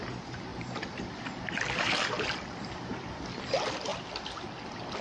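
Shallow river water flowing over stones, with irregular splashes and sloshing from someone wading in it, strongest about two seconds in and again near four seconds.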